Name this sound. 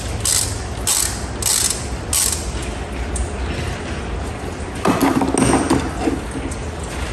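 ratchet wrench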